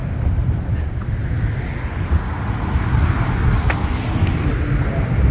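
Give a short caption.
Road traffic: motor vehicles running nearby as a steady low rumble.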